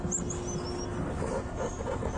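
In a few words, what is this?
dog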